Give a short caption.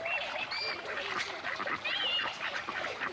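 Ducks quacking amid other bird calls: a dense run of short calls and chirps.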